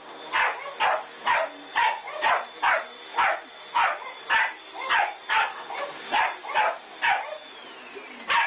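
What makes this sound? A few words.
dog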